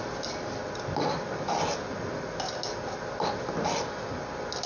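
A metal spatula scooping copper carbonate powder from a plastic jar and tipping it into a glass test tube: light scattered clicks and scrapes, about one a second.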